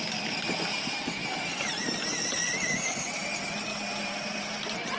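Electric drive motors and gearbox of a child's battery-powered ride-on toy car whining steadily as it drives along, the pitch wavering slightly, with a few light clicks.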